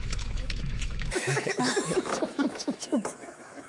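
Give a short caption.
Low car-cabin rumble with soft clicks and crinkles of people eating and tearing a sauce packet.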